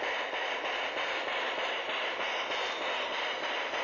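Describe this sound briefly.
Garden-scale 4-8-0 steam locomotive running slowly in reverse: a steady, loud hiss with a quick, even rhythm of chuffs.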